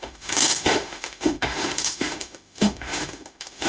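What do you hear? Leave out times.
Slime being squished and kneaded by hand, with irregular crackling and popping.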